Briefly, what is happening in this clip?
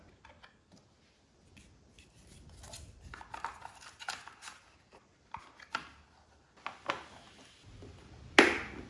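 A power drill runs in two short bursts.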